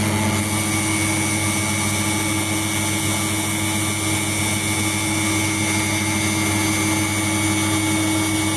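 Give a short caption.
A tool-post grinder on a lathe, its spindle driven by a 775 DC hobby motor, grinding induction-hardened steel: a steady whine of several held tones over a grinding hiss.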